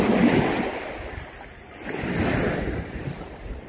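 Small waves washing up onto a sandy beach, two swells of surf about two seconds apart.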